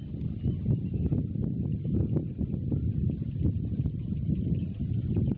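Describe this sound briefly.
Wind buffeting the camera microphone: a loud, low rumble that rises and falls in gusts throughout.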